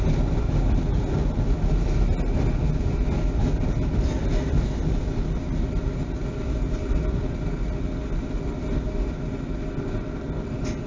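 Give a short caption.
Steady low rumble of a CTA Orange Line rail car running on the track, heard from inside at the front of the car.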